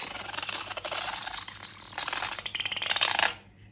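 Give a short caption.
Crinkling, tearing and squishing handling noises from a rubber balloon and its slime contents being worked. They come in two stretches with a short pause between.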